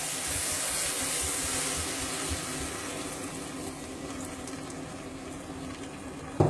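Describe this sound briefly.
Red wine poured into a hot pot of sautéed onion, bacon, mushrooms and flour.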